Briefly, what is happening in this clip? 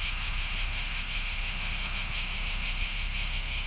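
Dense chorus of summer insects.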